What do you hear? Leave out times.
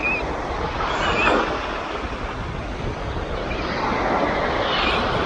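Small waves breaking and washing up a sandy beach.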